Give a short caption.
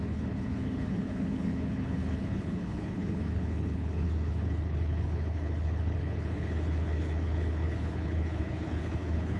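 Steady rumble of a passenger train in motion, heard from inside the carriage: a continuous low drone with a thin, faint steady whine above it.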